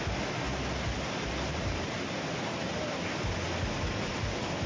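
Loud, steady rush of a waterfall, with water crashing and churning over boulders at its base.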